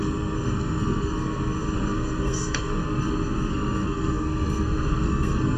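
Steady background hiss with a faint electrical hum, and no distinct sound event.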